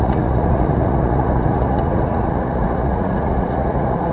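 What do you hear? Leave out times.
Skoda Octavia RS's 2.0 TDI diesel engine heard from inside the cabin while accelerating.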